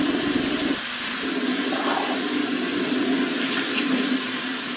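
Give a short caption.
Bathroom sink tap running steadily.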